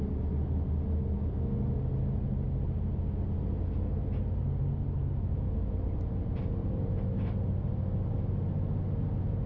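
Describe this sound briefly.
City bus driving along, heard from inside the cabin: a steady low engine drone over road and tyre noise.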